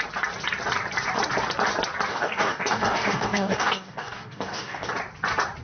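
Audience applauding with scattered voices among the clapping. The applause thins out and gets quieter about four seconds in.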